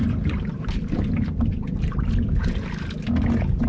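Wind buffeting the microphone in an uneven low rumble, with water slapping and splashing against the hull and outriggers of a small wooden outrigger boat.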